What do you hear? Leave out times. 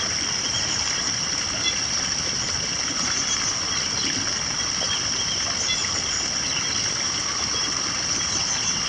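Rural nature ambience: a steady high-pitched drone over a soft hiss.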